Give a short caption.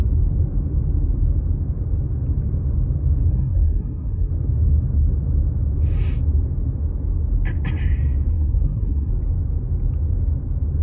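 Road noise heard inside a moving car's cabin: a steady low rumble of tyres and engine at low speed.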